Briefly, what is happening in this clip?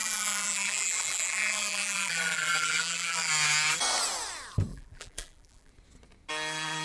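Cordless rotary tool with a cut-off wheel whining as it trims a notch out of a crawler's battery tray, louder and lower in pitch while it bites into the part.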